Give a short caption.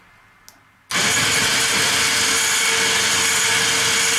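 Cheap Harbor Freight electric winch's motor and gear train running under its remote control.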